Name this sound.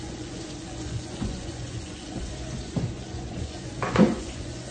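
running water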